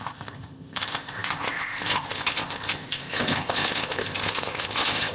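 Thin plastic packaging bag crinkling and crackling as it is handled and pulled open by hand: a quick run of small crackles, starting about a second in.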